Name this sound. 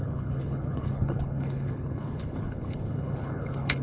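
motor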